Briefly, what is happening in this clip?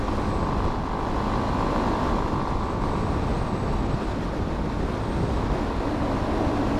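Yamaha Fazer 250's single-cylinder engine running steadily at highway cruising speed, under a constant rush of wind and road noise.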